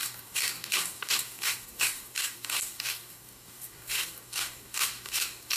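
Pepper mill grinding black pepper: a run of short crunching clicks, several a second, easing off for a moment about halfway through and then picking up again.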